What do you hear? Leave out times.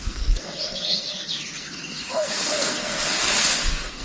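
Small birds chirping in short rising-and-falling calls.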